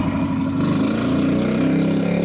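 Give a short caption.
Several racing go-kart engines running hard on a dirt oval, their pitches rising and falling with throttle.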